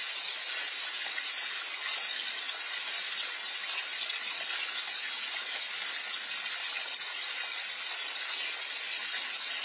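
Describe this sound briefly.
Small garden pond fountain splashing steadily into the pond: a continuous, even wash of falling water, with a few faint clicks.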